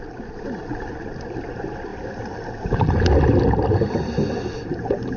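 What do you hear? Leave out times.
Underwater sound of scuba divers breathing through their regulators.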